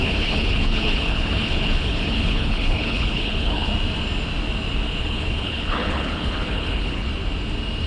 At the main station of Hagen at the tracks daytimes on a fresh, windy day.
You can listen to a general atmosphere of the track situation reverbing under a glass roof. An airy permanent noise, announces, suitcases rolling by. At the end the sound of tape being ripped by a man who repairs his trolley.
soundmap d - topographic field recordings and socail ambiencs